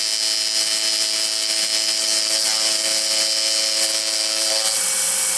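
Marlow 3A milling machine running with an end mill cutting across a steel block: a steady mechanical whine of several held tones over a hiss. The tones stop about four and a half seconds in and the sound cuts off abruptly soon after, with a single click.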